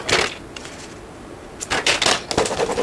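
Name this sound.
paper trimmer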